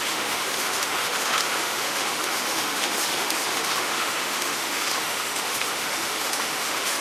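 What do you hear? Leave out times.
Thunderstorm rain falling steadily and heavily, an even hiss of rain with many small, sharp drop impacts on the ground, leaves and nearby surfaces.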